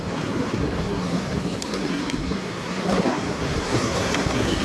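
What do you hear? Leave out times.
Steady wash of small waves on the beach, with wind buffeting the microphone and a few faint clicks.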